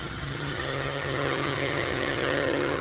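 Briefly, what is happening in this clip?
A motor vehicle engine running nearby.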